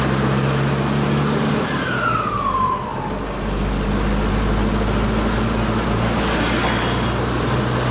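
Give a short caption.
Cummins 4BT turbo-diesel of a JAC 1063 truck pulling through the gears, heard from inside the cab. Its pitch climbs with each gear. Each time the throttle lifts for a shift, the Holset HX30W turbo, modified ('pente') to sing, gives a short falling whistle, several times over.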